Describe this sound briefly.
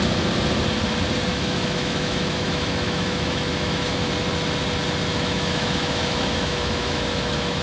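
Iveco Crossway bus engine running steadily.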